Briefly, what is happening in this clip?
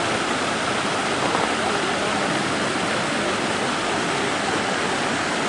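Large ornamental fountains running.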